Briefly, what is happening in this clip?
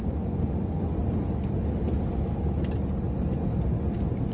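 Steady low rumble of a car's engine and road noise, heard inside the cabin.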